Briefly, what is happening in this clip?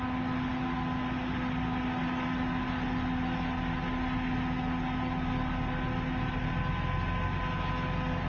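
Self-propelled forage harvester picking up and chopping grass, with a New Holland tractor pulling the silage trailer alongside.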